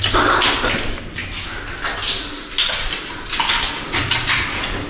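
Footsteps wading through water and mud in a flooded mine passage: irregular sloshing and splashing.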